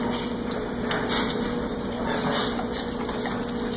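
A dog licking and mouthing a lemon: faint, scattered wet clicks and smacks, with a slightly louder one about a second in.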